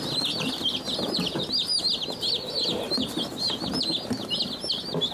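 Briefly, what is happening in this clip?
A brood of Cornish Cross broiler chicks peeping nonstop: many short, high, downward-sliding peeps overlapping into a dense chorus, with scattered light taps and rustles.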